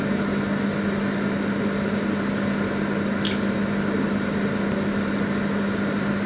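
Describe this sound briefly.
Panasonic microwave oven running: a steady low hum with an even fan-like rushing noise, and a few faint ticks along the way.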